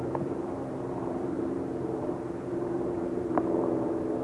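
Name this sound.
engine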